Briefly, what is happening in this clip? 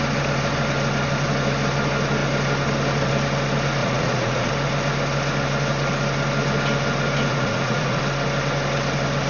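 A vehicle engine idling.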